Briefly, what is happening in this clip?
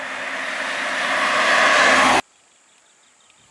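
Toyota van driving up and passing close by.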